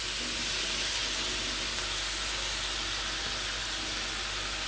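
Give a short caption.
Diced aubergine and chopped onion frying in oil in a pan, sizzling steadily as the aubergine is pushed into the pan with a wooden spoon.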